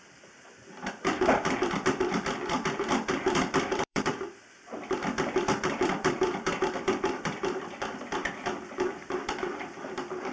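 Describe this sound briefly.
Sewer inspection camera pushed along a PVC sewer line: a dense, loud crackling and rattling of the camera head and push cable, over a steady hum.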